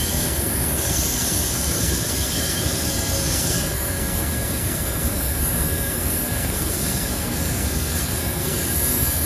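Steady rushing of a paint spray booth's air flow, with the hiss of a paint spray gun starting and stopping as the trigger is pulled and released while satin paint is sprayed onto a steel chassis frame. The sound cuts out for an instant near the end.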